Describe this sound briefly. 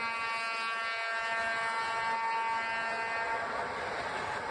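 Freight train of flat wagons loaded with concrete sleepers and rails rolling past, a steady noise of wheels on rails.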